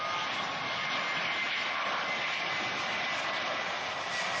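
United Airlines Airbus A319's IAE V2500 turbofan engines on final approach with the gear down: steady jet noise with a thin high whine that drifts slightly lower in pitch as the airliner passes close by.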